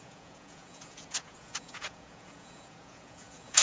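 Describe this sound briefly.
Scattered short handling sounds, sharp clicks and rustles from window film and tools being worked by hand.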